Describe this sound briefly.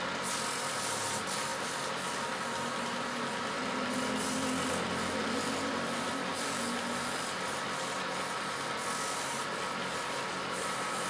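Wood lathe running with a steady hum while a hand-held turning tool scrapes and cuts a spinning wooden spindle, with shavings coming off.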